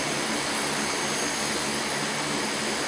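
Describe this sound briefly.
MH-60R Seahawk helicopter running on the ground with its rotor turning, a steady drone holding several tones.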